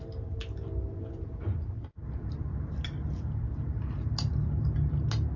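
Close-up eating sounds: chewing and mouth noises, with fingers squishing rice and pork curry on the plate and a few sharp clicks. A faint steady hum fades out within the first two seconds.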